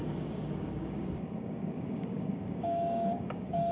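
A car's steady road and engine rumble heard from inside the cabin while driving. Near the end come two short beeps, the first about half a second long and the second shorter.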